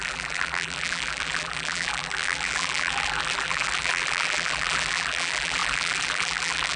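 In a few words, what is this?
crowd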